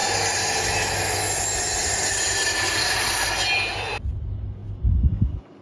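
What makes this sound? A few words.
cordless drill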